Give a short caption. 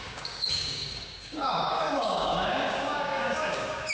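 Badminton rackets striking a shuttlecock in a rally: about five sharp smacks, ringing in a large hall.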